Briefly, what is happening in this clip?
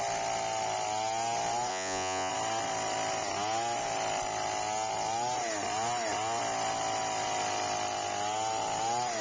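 Old two-stroke chainsaw with a long bar running under load while ripping lengthwise through a teak plank. The engine note wavers up and down as the chain bites into the wood.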